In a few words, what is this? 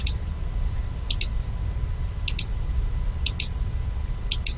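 mouse click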